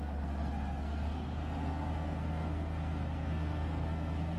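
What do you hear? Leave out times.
Ford F700 truck's 7.0L V8 gas engine running steadily.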